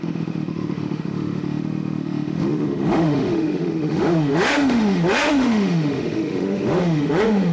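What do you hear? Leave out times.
Supercharged Kawasaki Ninja H2 inline-four engine idling steadily through an Akrapovič slip-on exhaust.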